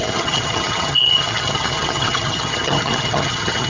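Pan of sautéed chayote and pork sizzling and simmering as the glass lid comes off. There is a short high clink about a second in and a sharp knock near three seconds in, with two lighter knocks after it.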